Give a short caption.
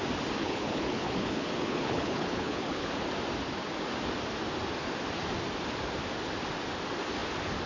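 Sea surf breaking and washing on a sandy beach: a steady, even rushing sound.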